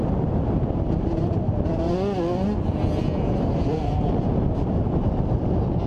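A 2003 Yamaha YZ125's single-cylinder two-stroke engine revving hard under race load, its pitch repeatedly rising and falling, over steady wind rush on the bike-mounted microphone.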